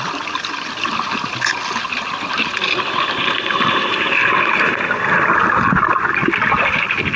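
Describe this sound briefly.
Water sloshing and gurgling around a submerged camera, heard muffled through its housing, with scattered small clicks.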